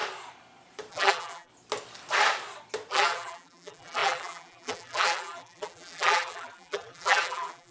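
Stick blender whirring as it purees tomato salsa in a bowl, the sound surging and fading about once a second as the blade churns the liquid.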